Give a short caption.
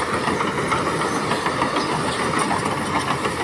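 Heavy diesel engine of earthmoving machinery running steadily with a dense mechanical rattle.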